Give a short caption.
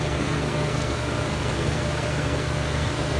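20-inch electric fan set into a plywood attic-hatch panel as a whole house fan, running steadily: an even rush of air with a low hum and a thin constant whine.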